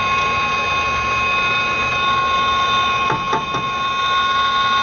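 Steady high-pitched mechanical whine over a low hum, with a couple of light metallic clicks about three and a half seconds in as a brass hose fitting is handled at the compressor's refrigerant stub.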